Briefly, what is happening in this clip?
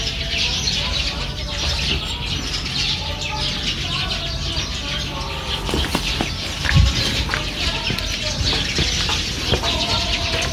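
Many birds chirping and twittering without a break.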